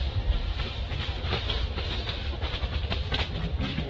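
Outdoor background noise: a low, uneven rumble with faint scattered clicks and rustles above it.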